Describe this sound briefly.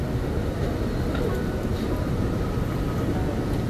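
Steady low rumbling street noise, with a few faint high tones running through it.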